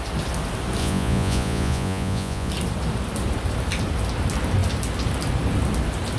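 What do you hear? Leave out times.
Steady rain with many fine drop ticks, and thunder rumbling low.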